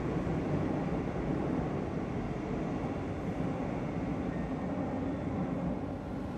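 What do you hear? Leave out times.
Madrid Metro series 7000 electric train pulling away from the platform.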